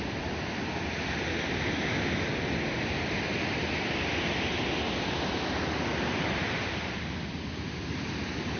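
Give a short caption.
Surf washing up a sandy beach.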